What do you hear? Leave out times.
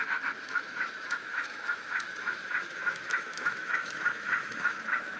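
Steam-locomotive sound from a LokSound 5 micro DCC decoder in a Bachmann OO-gauge Thomas the Tank Engine model, played through its small speaker.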